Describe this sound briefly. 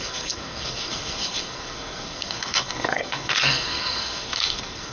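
Art tools handled at a desk: faint scratching of a brush and pencil on the journal paper.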